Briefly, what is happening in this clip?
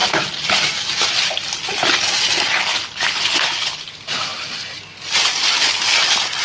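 Plastic glove crinkling and squishing as a hand rubs seasoning into a raw whole chicken in a plastic bowl: irregular rustling and crackling with small clicks and knocks against the bowl.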